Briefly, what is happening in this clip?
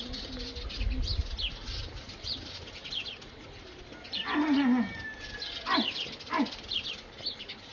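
Animal calls in a rural yard.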